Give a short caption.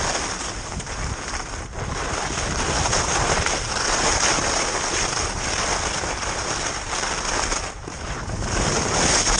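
Skis scraping and sliding over hard-packed snow during a fast descent, mixed with wind rushing over the microphone. The hiss swells and eases in uneven surges.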